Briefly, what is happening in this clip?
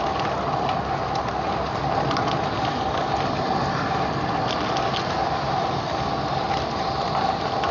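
Road bike's Continental Ultra Sport III tyres rolling on asphalt: a steady rolling noise with scattered small clicks and crackles.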